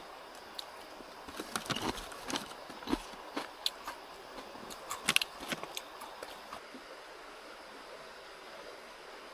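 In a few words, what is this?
snack packet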